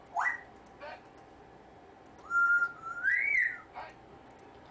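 African grey parrot whistling. A quick upward-sweeping whistle comes first; about two and a half seconds in, a held steady note runs into a longer whistle that rises and falls.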